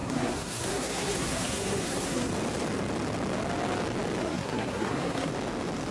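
De Havilland Tiger Moth biplane's engine running in flight, heard from the open cockpit under heavy wind rush on the microphone. There is a brief dip about half a second in, then a stronger hiss of wind for a couple of seconds.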